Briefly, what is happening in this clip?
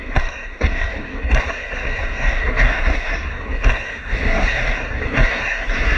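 Dog sled sliding over packed snow trail: a continuous hiss and scrape of the runners with frequent knocks and jolts as the sled rides the bumps.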